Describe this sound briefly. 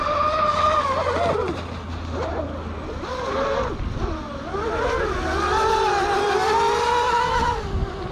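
A radio-controlled model racing boat's motor whining at high pitch, rising and falling in four swells as the boat makes runs out on the water.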